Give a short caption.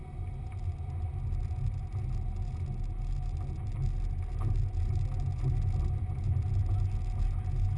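Car driving slowly, heard as a heavy, steady low rumble of engine and road with a faint steady hum, picked up by a camera mounted on the outside of the car.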